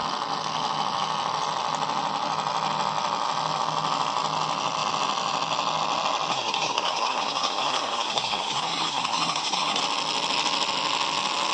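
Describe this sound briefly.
HO-scale model freight train running past on the layout's track: a steady whirring running noise of the small locomotive motor and wheels on the rails.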